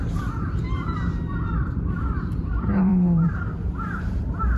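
A stray cat meowing over and over in short, high mews, about two a second. About three seconds in, a man's voice gives a brief low hum.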